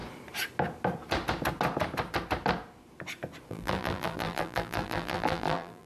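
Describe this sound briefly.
Chef's knife chopping fresh cilantro on a plastic cutting board: quick, even knife strikes in runs with short pauses.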